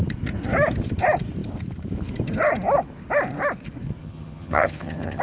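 Whippets giving short, pitched play barks and yelps, about nine in all, in twos and threes, while tussling over a ball.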